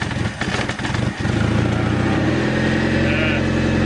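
Honda Civic's carburetted four-cylinder engine running roughly, then catching about one and a half seconds in and settling into a steady idle, fed by its mechanical fuel pump from a temporary fuel bottle.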